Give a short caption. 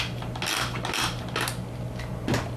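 Dead Air Sandman-S suppressor being twisted onto the threaded muzzle of an AR-style rifle: a scattered series of short metallic clicks and scrapes, metal on metal.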